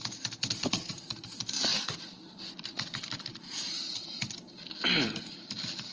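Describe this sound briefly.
Typing on a computer keyboard: irregular runs of key clicks.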